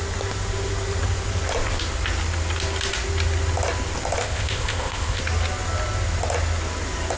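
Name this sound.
computer mouse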